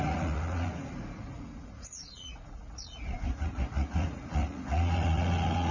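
Small electric motor and gearbox of a toy radio-controlled dump truck whining steadily over a low hum, cutting out about a second in and starting again near the end. In the gap come two quick falling whistles and a run of low thumps.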